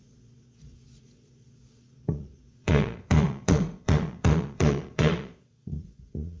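A small hammer striking a pin punch to drive the trigger pin out of an SMLE Mk III* rifle's steel trigger guard: one light tap, then seven sharp metallic strikes about three a second, then two faint knocks near the end.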